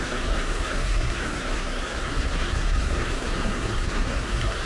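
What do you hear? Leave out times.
Steady rush of flowing water over a constant low rumble.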